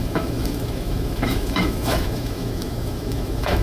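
Scrambled eggs sizzling quietly in butter in a nonstick frying pan, with a slotted spatula scraping and tapping against the pan a handful of times, the sharpest stroke near the end.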